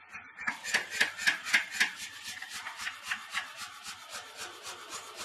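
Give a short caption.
Power hammer striking a handled punch, driving the eye into a glowing block of steel for a hammer head.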